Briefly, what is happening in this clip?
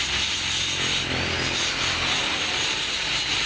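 Poultry scalding machine running, its 1.5 hp electric motor and gearbox turning the wire drum with a steady mechanical rubbing noise.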